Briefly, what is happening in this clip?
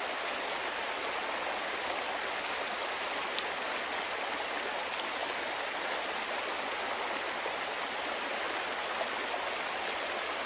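Soft, steady rushing of flowing water, like a stream, with no change throughout.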